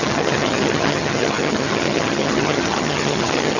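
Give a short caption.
Mountain valley stream flowing, a steady, even rush of water.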